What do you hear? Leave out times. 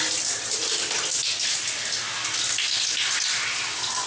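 Shower spray running in a tiled shower cubicle, a steady splashing hiss of water falling on a person and the tiles.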